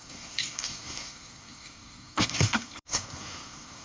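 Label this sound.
chopping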